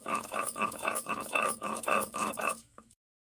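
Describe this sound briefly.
Stone roller of a sil-batta grinding stone rocked rapidly back and forth over the grooved stone slab, crushing boiled raw mango into a fine paste: a quick, rhythmic stone-on-stone scraping and knocking.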